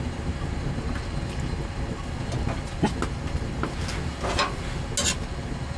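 A wine glass being handled on a table, with a few light knocks and one sharp glassy clink near the end as it is set down. Under it runs a steady low rumble of wind against the tent.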